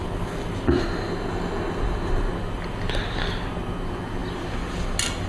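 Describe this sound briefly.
Small metal tool clicking and scraping against the metal mount and contact plate of a camera lens during disassembly.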